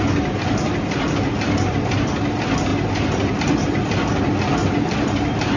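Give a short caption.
Somtaş TR 15-32 twisted-handle paper bag making machine running: a fast, even mechanical clatter over a steady hum.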